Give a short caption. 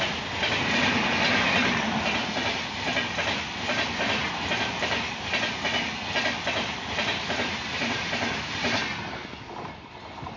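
Electric-hauled express passenger train approaching and passing at speed.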